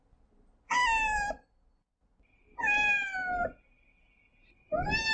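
Newborn kittens mewing: three high, thin cries about two seconds apart, each just under a second long and sliding slightly down in pitch.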